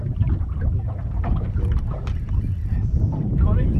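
Wind rumbling on the microphone aboard an open aluminium boat at sea, with a few light clicks and knocks.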